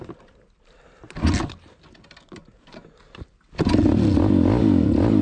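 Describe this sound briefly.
MRF 140 RC-Z pit bike's single-cylinder four-stroke engine being started.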